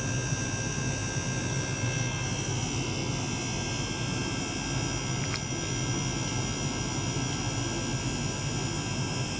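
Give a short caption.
Small electric liquid-circulation pump running steadily, pushing water through plastic tubing into a small tank: a continuous low hum with several thin, steady high-pitched tones above it that shift slightly a couple of times.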